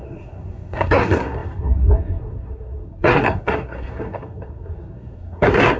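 A man doing slow squats with a small weight hanging on a cord into a plastic bucket: three short noisy bursts about every two and a half seconds, in time with the squats, with a few faint clicks between.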